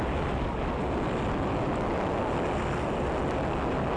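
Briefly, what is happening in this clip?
Small motorboat under way at sea: a steady engine drone under a loud rush of wind and water noise on the microphone.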